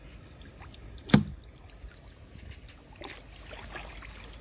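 Kayak paddle strokes splashing and dripping in the water, with one sharp knock about a second in, the loudest sound.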